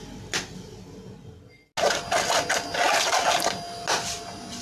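Silicone spatula scraping and pressing lúcuma purée through a fine stainless-steel mesh strainer: a single click about half a second in, then a busy run of quick scrapes and clicks in the second half.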